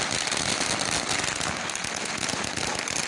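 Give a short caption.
A long string of firecrackers laid along the road going off in a rapid, unbroken run of sharp bangs and crackles that starts suddenly and keeps going.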